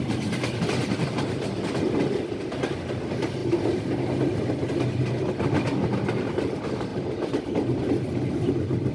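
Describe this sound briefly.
Nilsagar Express passenger train running along the track, heard from aboard at an open window: a steady rumble of wheels on rails with a steady low hum and many sharp clicks from the rail joints.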